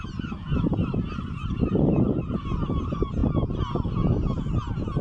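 A dense chorus of seabirds calling from the island's colony, many short calls overlapping continuously, over a low rumble that is loudest about two seconds in.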